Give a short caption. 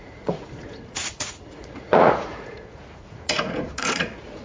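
Threading die turned by hand on a transmission drain plug, re-cutting its threads.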